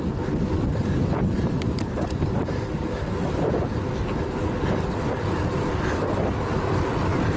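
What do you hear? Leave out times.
Steady rush of wind and tyre-on-asphalt noise from a road bicycle riding at about 30 km/h, heard from the rider's position.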